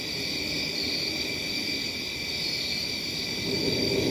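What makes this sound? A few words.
unknown drone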